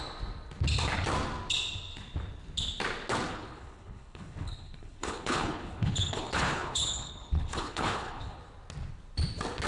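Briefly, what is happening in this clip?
Squash rally.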